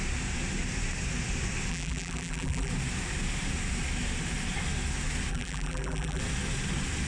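Safari tram running with a steady low rumble, and a single knock about two and a half seconds in.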